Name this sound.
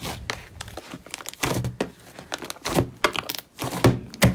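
slime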